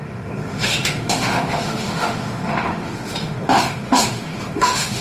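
Chopped spinach being tipped and scooped by hand from a plastic bowl into a metal pressure cooker: soft rustling with about five light clattering knocks of bowl against pot.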